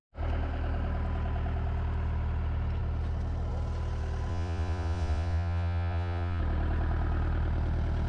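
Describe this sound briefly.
Ditch Witch JT922 directional drill's diesel engine running loud and steady.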